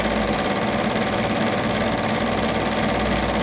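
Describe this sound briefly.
Steady mechanical whirr of a cine projector running, an even machine noise with steady tones through it and no break.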